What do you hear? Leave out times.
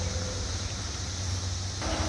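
Steady droning chorus of periodical 17-year cicadas, with a low steady rumble underneath.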